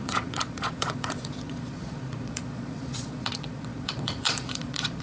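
Irregular light clicks and scrapes of a small hand tool and fingertips on the open MacBook Pro's metal chassis and battery, in two loose clusters, over a faint steady hum.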